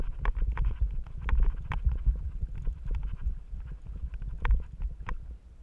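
Mountain bike rattling down a rocky dirt singletrack: irregular clanks and clicks as the bike jolts over stones and roots, over a steady low rumble.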